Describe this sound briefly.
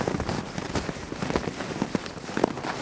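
Horses' hooves crunching in packed snow, a rapid, irregular run of crackling crunches.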